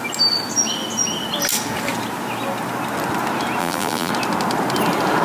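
Outdoor ambience: a few short high bird chirps, a single sharp click about one and a half seconds in, then a steady hiss that grows louder toward the end, like a car approaching on the street.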